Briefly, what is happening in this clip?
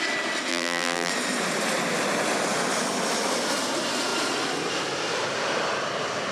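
Airbus A321-211 airliner's CFM56 turbofan engines on landing approach, growing steadily louder as it comes in low and passes overhead.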